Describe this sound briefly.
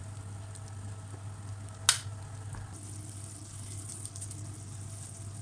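Pumpkin seeds sizzling in oil in a frying pan over a steady low hum.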